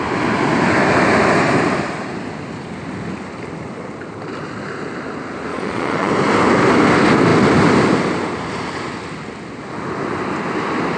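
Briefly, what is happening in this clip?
Surf breaking on a beach.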